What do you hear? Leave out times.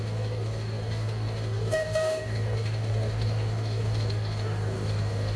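A 15-inch gauge diesel locomotive's 2-litre Perkins engine runs steadily as the train approaches.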